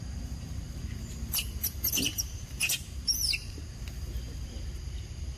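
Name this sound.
monkey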